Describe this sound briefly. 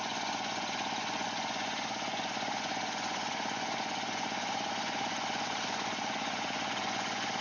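Chinese D30 diesel engine running steadily under load, driving the cutter of a water-channel trenching machine as it cuts a ditch through wet rice-field mud.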